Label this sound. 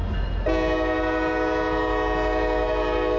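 train horn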